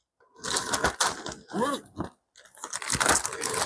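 Irregular crunching and clicking handling noises, with a brief murmur of voice about halfway through.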